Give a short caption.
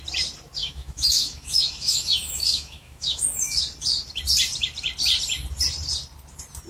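Songbirds chirping: short, high calls and quick rapid-fire runs that overlap and keep up with only brief pauses, faint in level.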